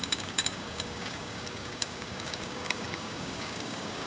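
Light metallic clicks and clinks of a socket driver working a fastener on a bare aluminium engine block: a quick run of about eight clicks in the first second, then single clicks roughly once a second.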